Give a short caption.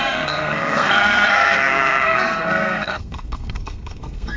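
A run of different animals' calls, one after another.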